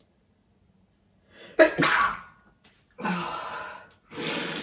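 A woman's sharp, breathy gasps as she builds up to a sneeze: three gasps, the first about two seconds in and the loudest. The sneeze does not come.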